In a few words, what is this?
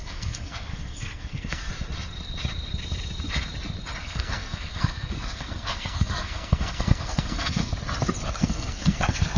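horse hooves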